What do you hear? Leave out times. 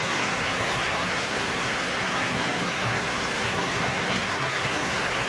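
Heavy hail mixed with rain pouring down steadily on trees and the ground: a dense, even hiss of countless small impacts that does not let up.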